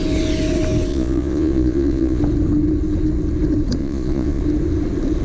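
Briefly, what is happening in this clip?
Sport motorcycle riding at a steady speed: an even engine note over a heavy low rumble.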